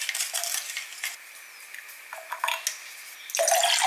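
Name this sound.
pouring liquid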